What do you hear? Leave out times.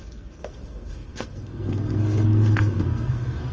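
Light clicks and knocks of a plastic measuring cup scooping loose potting mix from a plastic tote and tipping it into plastic seedling trays.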